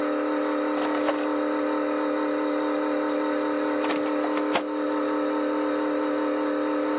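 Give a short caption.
Steady machine hum with a constant pitch, unchanging throughout. A few faint knocks and rustles from goose decoys and decoy bags being loaded into a truck bed.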